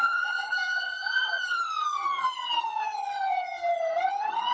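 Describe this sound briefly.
Emergency vehicle siren sounding a slow wail.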